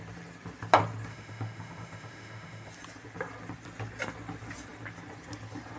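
Spices being tipped from a plate into a metal kadhai and brushed off by hand. There is one sharp clink about a second in as the plate knocks the pan, then a few light taps and scrapes over a low steady hum.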